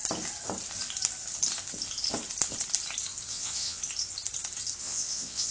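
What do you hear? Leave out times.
Chopped garlic sizzling in hot oil in a metal wok, with a spatula scraping and knocking against the pan as it is stirred: the sauté that starts a chicken adobo.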